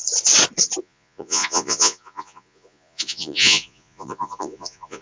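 Writing on paper: a pencil scratching in short, irregular strokes, heard through a video-call microphone that cuts in and out between them.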